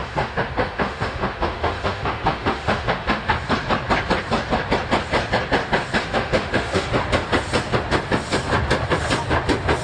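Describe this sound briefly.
GWR King Class 6023 'King Edward II', a four-cylinder 4-6-0 steam locomotive, working a passenger train past at speed.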